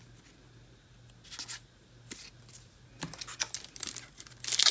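Trading cards being handled, with a few light clicks and rustles, then a sealed booster pack's wrapper torn open with loud crinkling near the end.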